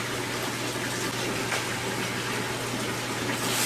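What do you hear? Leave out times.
Steady rush of running water from the aquarium systems.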